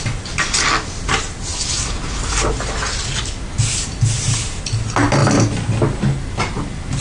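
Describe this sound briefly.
Utility knife blade scoring and cutting through printer paper on a cutting mat, with paper sheets rustling and being handled in short scratchy strokes.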